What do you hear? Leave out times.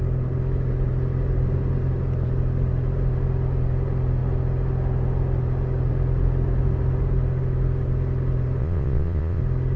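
Motorcycle engine idling steadily: a low, even hum that does not rise or fall.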